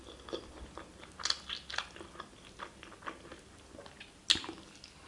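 Close-up chewing and wet mouth sounds of someone eating mutton curry with basmati rice by hand, with scattered clicks and smacks; the sharpest smack comes about four seconds in.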